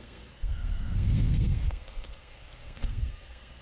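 A few faint computer keyboard and mouse clicks as the year fields are retyped. About a second in comes a loud breath blown out onto the microphone, lasting about a second.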